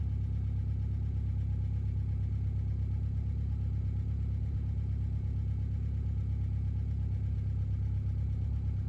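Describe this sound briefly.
1952 Fordson E83W's 1172 cc side-valve four-cylinder engine idling steadily, its tappets freshly adjusted and running through a new exhaust.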